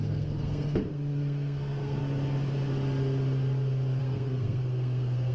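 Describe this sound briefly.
Mitsubishi Evo 9's turbocharged four-cylinder engine running under load on a chassis dyno, held at steady speeds that step a few times.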